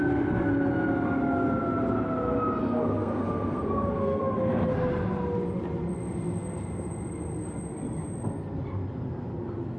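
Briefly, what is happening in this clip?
Tokyu 8500 series electric train heard from inside the car as it brakes: its motor and gear whine, several tones together, glides steadily down in pitch and fades along with the running noise as it slows into a station.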